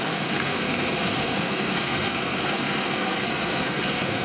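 A chamber full of parliament members cheering and thumping their desks in approval, a loud, steady din with no single voice standing out.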